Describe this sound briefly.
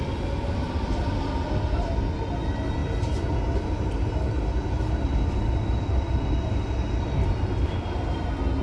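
Inside an R-Wagen low-floor tram.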